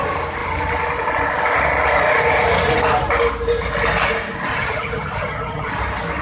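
Steady rushing of water and pump hum from aquarium filtration, swelling louder for about two seconds in the middle with a few light knocks.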